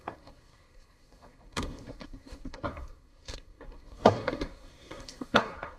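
A series of knocks, thuds and short scrapes as an unbolted front seat is lifted and manoeuvred out of a Jeep Wrangler's cabin.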